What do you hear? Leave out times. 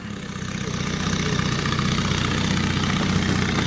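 Modified off-road 4x4's engine revving in bursts as it climbs a steep slope.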